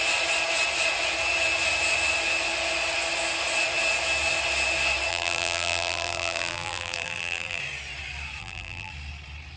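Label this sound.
power tool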